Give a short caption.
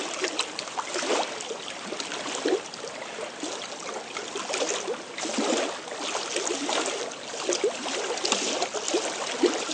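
Small lake waves lapping and splashing irregularly against rocks at the shore, a steady wash of water broken by many small splashes.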